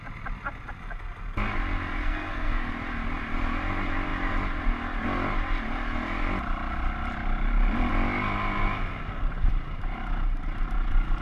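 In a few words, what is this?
motorcycle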